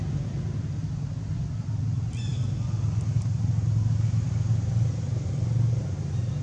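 Steady low motor rumble, with one brief high-pitched chirp about two and a half seconds in.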